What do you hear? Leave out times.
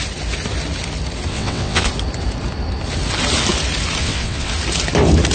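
Plastic bags and bubble-wrap packaging rustling and crinkling as hands rummage through trash.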